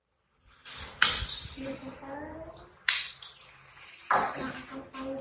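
Three sharp clicks, about a second in, three seconds in and four and a half seconds in, each followed by short vocal sounds that rise in pitch.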